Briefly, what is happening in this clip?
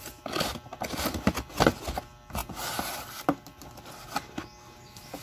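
Paper and cardboard packaging being handled: rustling paper sheets and scattered clicks and knocks as a router is lifted out of a moulded pulp tray.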